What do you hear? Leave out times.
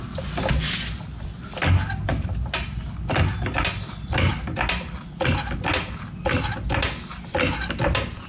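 Infiniti M35's V6 idling steadily through its exhaust.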